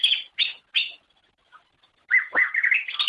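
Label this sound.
leafbird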